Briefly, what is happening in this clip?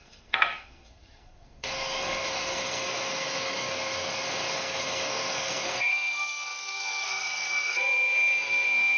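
Woodworking by hand: scattered scrapes.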